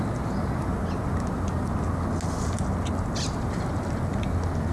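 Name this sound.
cat eating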